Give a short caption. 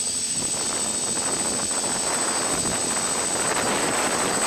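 FPV quadcopter's motors and propellers running, heard through its onboard camera, rising and falling in pitch with the throttle.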